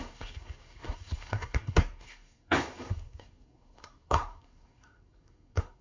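Hands unpacking and handling trading cards: irregular rustling and crinkling of wrapping, with several sharp clacks of cards and plastic card cases set down on the table.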